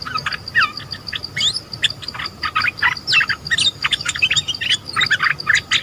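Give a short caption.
Bulbuls (the bird Thai keepers call nok dok taeng) calling back and forth at a decoy trap.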